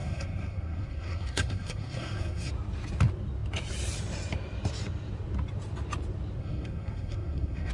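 Card and paper pages of a handmade concertina book being turned and folded shut: soft paper rustling, with two sharp taps about a second and a half apart.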